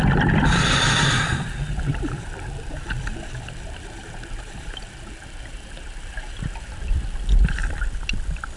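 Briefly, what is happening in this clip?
Scuba diver's regulator breathing underwater.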